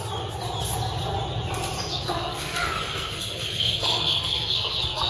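Small chicks peeping in short, high calls as they scurry after a plate of feed, the calls growing thicker in the second half. A steady low rumble runs underneath.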